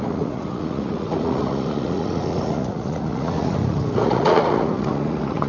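Road traffic: a motor vehicle's engine running with tyre noise, and a vehicle passing close by about four and a half seconds in.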